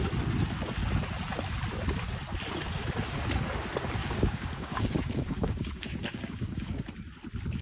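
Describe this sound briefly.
Muddy water splashing and churning steadily as water buffalo wade a wooden-wheeled cart through a flooded rice paddy.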